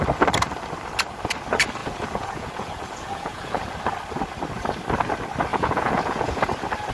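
Wind buffeting the microphone, an uneven rushing noise with a few sharp clicks between about half a second and one and a half seconds in.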